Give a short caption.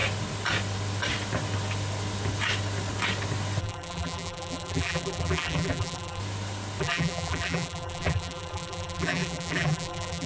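Kitchen knife chopping fresh parsley on a wooden cutting board.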